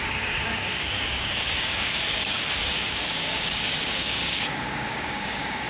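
Steady railway-workshop machinery noise with a loud hiss that rises slightly in pitch and then stops abruptly about four and a half seconds in.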